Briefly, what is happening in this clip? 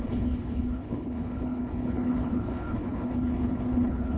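MAN city bus on the move, heard from on board: a steady engine and drivetrain drone with a hum that wavers slightly.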